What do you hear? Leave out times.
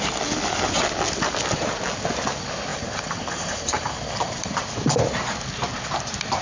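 Horse trotting on a sand arena under a rider: muffled hoofbeats in a steady rhythm.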